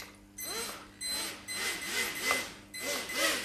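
Ladybird micro quadcopter's small motors spinning its propellers underwater, churning and splashing the water, with three of its four motors working. The motor whine rises and falls in pitch in several bursts about a second long.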